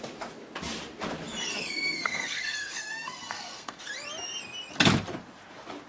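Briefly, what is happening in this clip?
A door creaking open on its hinges.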